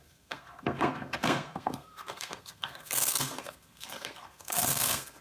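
Plastic packaging bags crinkling and rustling as connector cables are handled in a hard plastic case, with a few sharp clicks of plastic connectors knocking about half a second in. Two longer rustles come past the middle and near the end.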